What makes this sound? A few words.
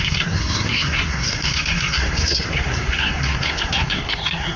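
bird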